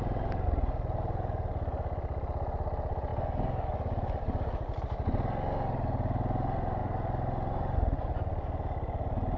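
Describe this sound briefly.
Dirt bike engine running steadily at low trail speed, with a few faint knocks from the bike over the rough ground.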